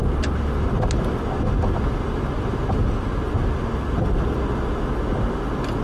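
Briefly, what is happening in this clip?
Road noise of a car at highway speed, heard from inside the cabin: a steady low rumble of tyres and engine.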